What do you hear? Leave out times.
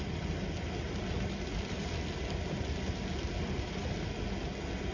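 Steady road and engine rumble inside a car driving through heavy rain, with rain noise on the windshield.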